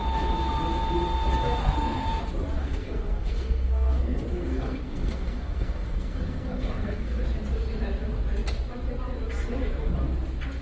sparkasse / savings bank urbahnstr. - entrance area, cash machines
17.02.2009 12:30 Sparkasse Urbahnstr., Schalterraum, Geldautomaten / savings bank, entrance area, cash machines